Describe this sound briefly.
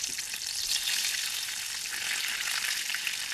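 Breadcrumb-coated eggplant and ham pieces frying in hot oil in a small pan, a steady dense crackling sizzle, while chopsticks turn the pieces.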